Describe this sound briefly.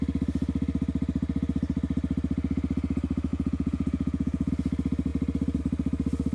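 Honda XR250 Tornado's single-cylinder four-stroke engine running at a low, steady speed while the motorcycle is ridden along a dirt trail.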